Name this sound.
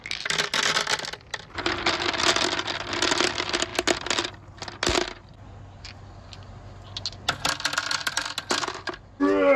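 marble run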